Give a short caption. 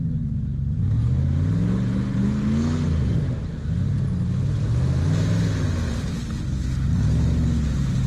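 Jeep Grand Cherokee engine revving up and down again and again as it is driven through mud.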